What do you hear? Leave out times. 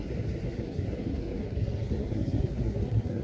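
Wind buffeting the microphone in a constant rumble, with the hiss of surf washing on the beach behind it.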